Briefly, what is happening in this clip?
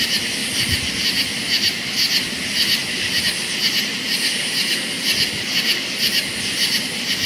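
Night chorus of crickets chirping in a rapid, even pulse.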